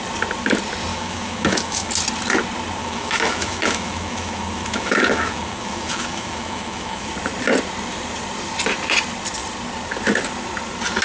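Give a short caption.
Light irregular knocks and clatter of handmade wire-wound coils on tape-wrapped cardboard and plastic tubes being set down and stacked onto a pile on a tabletop, about a dozen in all.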